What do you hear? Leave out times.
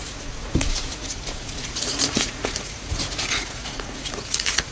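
Trading cards and rigid plastic top loaders being handled: scattered light clicks and rustling of plastic, in a few busier clusters.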